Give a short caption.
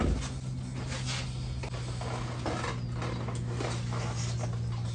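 A motorcycle being handled and wheeled by hand.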